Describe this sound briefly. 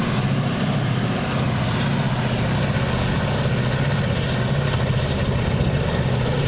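EMD diesel locomotives on an ore train sounding their air horn for a road crossing.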